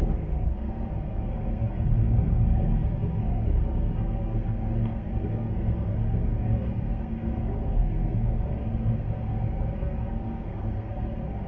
Joneliškės, Lithuania, swaying sign
LOM geophone on a metallic sign swaying in a wind. low frequencies